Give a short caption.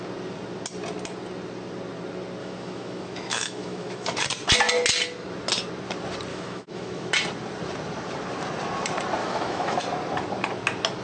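Stick (arc) welding on a steel socket: the arc crackles and sputters unevenly, with sharp pops scattered throughout, over a steady faint hum.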